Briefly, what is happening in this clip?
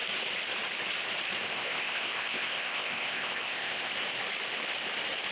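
Shallow rocky stream running over stones and boulders: a steady rush of flowing water.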